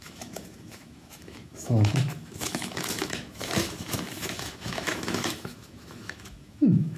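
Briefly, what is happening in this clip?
Paper wrapping crinkling and rustling in irregular bursts as it is pulled off a beer bottle.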